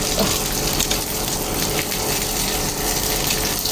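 Gyoza pan-frying in oil, a steady sizzle with fine crackling.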